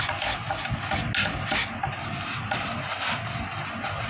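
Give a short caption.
Neodymium magnet balls clicking sharply as they snap together while being folded and pressed into a multi-row strip.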